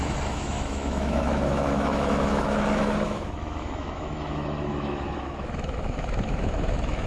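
Helicopter turbine and rotor noise, a steady loud whir with low engine tones. The sound changes abruptly about three seconds in, becoming a little quieter and duller.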